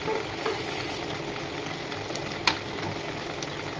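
Thick tamarind fish curry boiling in an open pan: a steady bubbling hiss with small pops, and one sharper click a little past halfway.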